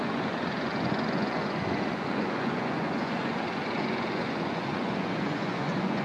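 Steady wash of distant city traffic noise, an even hum with no distinct events.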